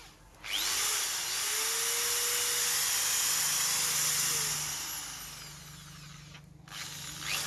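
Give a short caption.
Electric drill run in a series of short trigger pulls, the motor whine rising as it spins up and falling as it slows.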